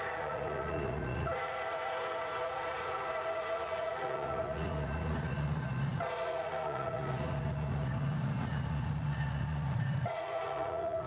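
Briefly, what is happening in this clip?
Amtrak Cascades F59PHI diesel locomotive passing close by with a Sounder commuter train, blowing its horn in a series of long blasts, a pause.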